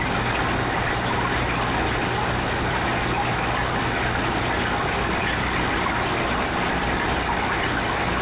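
Steady background hiss with a faint low electrical hum: the noise floor of the microphone and room during the screen recording.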